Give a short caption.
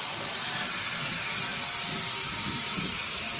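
Kato N gauge model trains running on the layout track.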